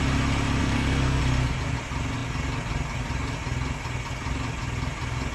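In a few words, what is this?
car engine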